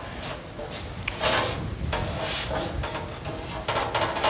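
An engine-turned aluminum sheet panel rubbing and scraping against the metal body as it is pushed and shifted into place, in several irregular scrapes.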